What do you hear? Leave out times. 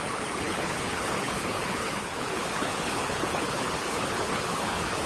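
Steady rushing of a mountain stream, with a few brief knocks along the way.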